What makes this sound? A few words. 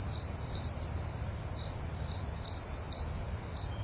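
cricket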